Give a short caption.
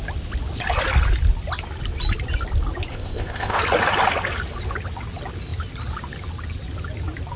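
Water splashing and sloshing as a person wades through a shallow muddy river and works a fishing net.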